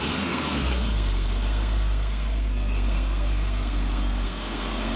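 Diesel engine of a loaded fuel tanker truck working hard at low speed up a steep climb, a loud deep drone that eases off about four and a half seconds in as the truck passes. Its heavy black exhaust smoke shows the engine is under full load.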